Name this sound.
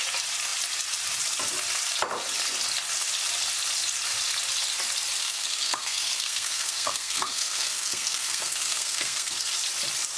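frying onions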